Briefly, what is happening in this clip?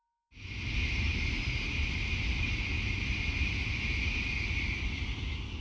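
Shinkansen high-speed train passing at speed.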